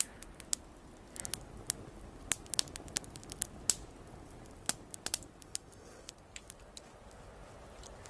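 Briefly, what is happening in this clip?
Small wood campfire crackling, with sharp irregular pops throughout.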